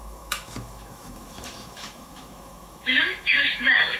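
A single click about half a second in, then near the end the TOPROAD Bluetooth speaker's own small drivers play a short startup prompt in three quick parts, thin and tinny, as the speaker powers on.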